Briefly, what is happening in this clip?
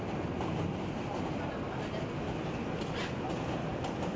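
New York City subway M train running steadily, heard from inside the car: a continuous rumble of wheels on rail with scattered sharp clicks.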